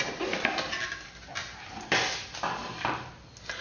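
Cardboard packaging and a plastic-wrapped bundle of cables being handled: irregular rustling and light knocks, with a longer rustle about two seconds in.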